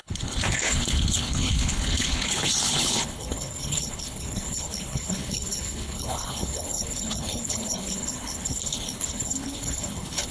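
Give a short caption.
Rustling and clattering handling noises.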